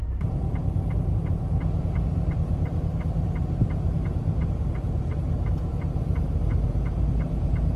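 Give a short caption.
Inside a moving semi truck's cab.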